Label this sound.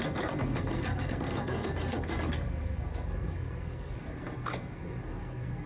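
ratchet wrench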